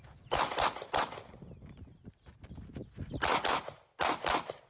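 Gunshots fired in quick strings: three, then three, then two, each a sharp crack with a short echo.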